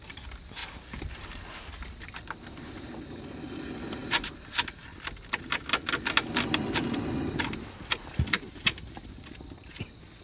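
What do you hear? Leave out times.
Sticks and kindling being handled and snapped while a small wood fire is lit and built up in a stone hearth.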